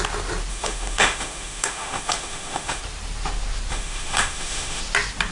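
Fingers and a plastic tucking tool pushing fabric edges under the ring of a drum lampshade, giving a few sharp, irregular clicks over faint rustling; the loudest click comes about a second in.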